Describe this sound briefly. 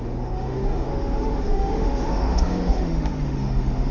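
A road vehicle's engine running under way over a low road and wind rumble.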